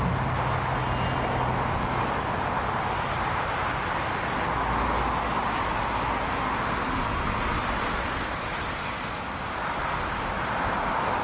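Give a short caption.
Eurofighter Typhoon's twin Eurojet EJ200 turbofans running steadily at taxi power, a continuous jet rush.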